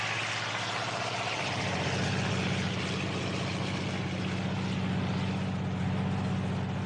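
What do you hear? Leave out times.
Propeller aeroplane engine running steadily.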